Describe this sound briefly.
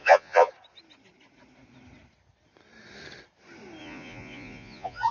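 A dog barking and whining in repeated short bursts of a few barks each, with quieter gaps between.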